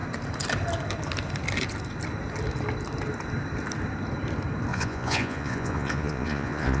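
A dog chewing and biting into raw chicken wing and shoulder pieces, with several sharp, irregular crunches, over a low steady rumble.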